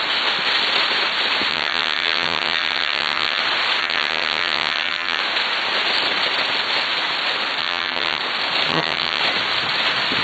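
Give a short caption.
Steady rustling crackle of dry fallen leaves churned up by a husky team's paws and the rig moving along a leaf-covered trail.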